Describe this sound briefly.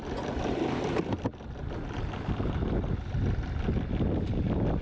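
Loud wind buffeting on an action camera's microphone held just above the sea, with water lapping and splashing against the side of an inflatable kayak.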